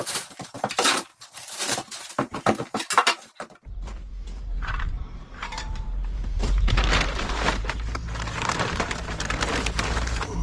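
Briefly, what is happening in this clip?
Dense scraping, knocking and crunching of old mortar and stone rubble being raked out and cleared.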